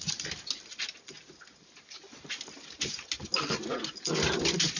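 Two small dogs, a pomapoo and a pomeranian, play-fighting: scuffling and claws clicking on a hardwood floor, with low growling starting about three and a half seconds in and growing louder.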